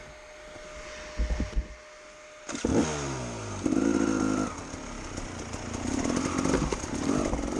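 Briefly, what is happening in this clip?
2016 KTM 300 two-stroke enduro engine ridden over rough rocky ground.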